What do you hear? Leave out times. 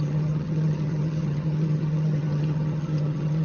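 A loud, steady mechanical hum on one low tone, with green beans and minced beef being stirred in a non-stick wok with a spatula.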